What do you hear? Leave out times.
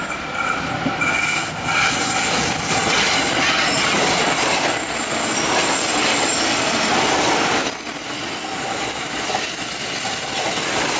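JR 205 series electric commuter train rolling past.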